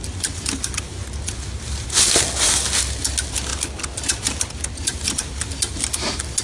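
Ratchet strap being cranked, its pawl clicking in quick irregular runs as the strap tightens under the weight of the log it is lifting.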